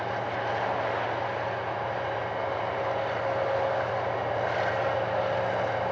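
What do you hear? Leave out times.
Diesel locomotives 1303 and GWN003 hauling an empty iron ore train, a steady engine drone that grows louder as the train approaches.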